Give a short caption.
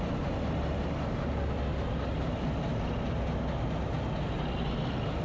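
Massey Ferguson 86 combine harvester at work, its engine and threshing machinery making a steady, loud drone heard from the driver's seat.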